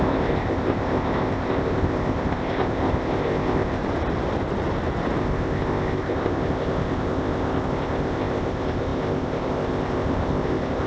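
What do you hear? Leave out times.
Single-engine light aircraft's engine and propeller running steadily as it rolls along the runway.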